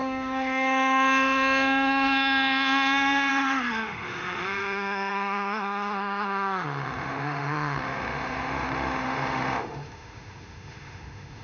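Gas-powered two-stroke engine of an RC speedboat running at a high, steady pitch at full throttle, then backing off, its pitch dropping in steps about three and a half and six and a half seconds in. The engine sound cuts off sharply about nine and a half seconds in.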